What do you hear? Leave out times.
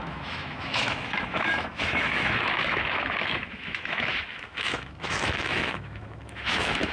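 Hands rummaging through a pile of junk: plastic crinkling and rustling, with items knocking and clattering together in uneven bursts.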